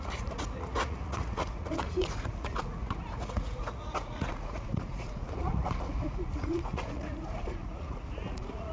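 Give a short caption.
Distant, overlapping shouts of young footballers and spectators calling across a pitch, with scattered sharp knocks of the ball being kicked.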